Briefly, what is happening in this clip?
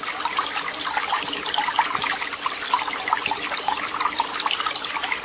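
A small forest stream trickling and babbling over rocks, with a steady high-pitched drone over it.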